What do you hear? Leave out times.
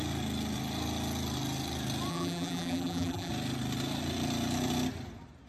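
Pickup truck engine running hard at high revs under heavy load while dragging a weight-transfer pulling sled.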